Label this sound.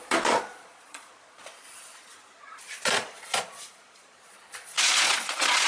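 plastic bag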